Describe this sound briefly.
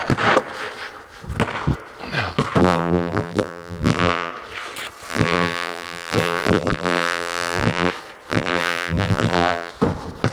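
Basketballs bouncing on a bare concrete floor and banging off the rim, backboard and steel walls: a long run of sharp, irregular bangs, each ringing out in the echo of a large, empty metal-sided barn.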